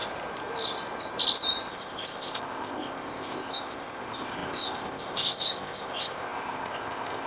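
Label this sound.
songbird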